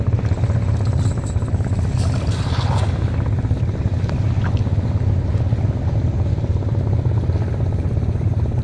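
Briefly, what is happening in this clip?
A steady low rumble throughout.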